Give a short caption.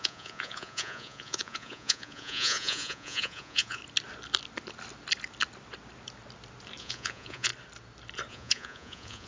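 A person gnawing a braised lamb trotter by hand, biting and chewing its soft, tender skin off the bone, with many short sharp mouth clicks.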